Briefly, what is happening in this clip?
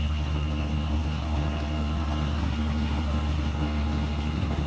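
Volvo diesel engine of a 275 kVA generator set running steadily inside its enclosed canopy: a continuous low hum with no change in speed.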